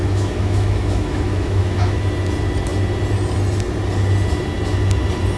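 A steady low hum with a few faint, scattered clicks and light metal taps as a steel adjustable wrench is handled.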